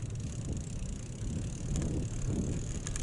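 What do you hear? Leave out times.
Commencal Meta mountain bike riding fast over a rough dirt and sand trail, heard close on the bike: a steady rumble of tyres and wind on the microphone, with the bike rattling over bumps throughout.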